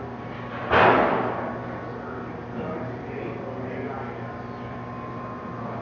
Bell Tower from inside Ettinger Hall